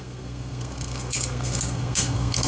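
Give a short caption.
Small metallic clicks and a short scraping rasp from a Kodak Retina IIS 35mm film camera being handled as its top-cover screws are driven and the camera is turned over in the hands.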